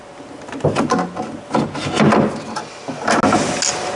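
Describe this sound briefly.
Large channel-lock pliers working the tightly wound balance spring on a power window regulator inside a car door. There is a series of sharp clanks and rattles.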